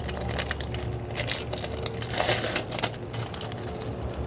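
Hands tearing and handling sliced cheese, a light crinkling and rustling with scattered small clicks, and a louder rustle about two and a half seconds in.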